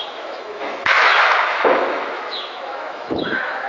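A distant shell explosion about a second in, a sudden heavy blast whose rumble rolls away over more than a second, followed by two fainter thuds.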